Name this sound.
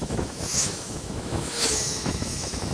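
wind noise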